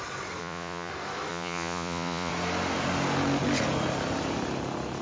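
A 1969 AMC SC/Rambler and a 1969 Dodge Super Bee, both V8 muscle cars, running a drag race at full throttle. The engine noise grows louder up to about three and a half seconds in as the cars go past, then fades.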